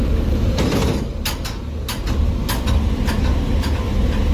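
Low steady rumble of the ferry's engines, with a knock about a second in followed by a run of sharp metallic clinks, roughly one every half second, from the metal gangway gate and railing being worked.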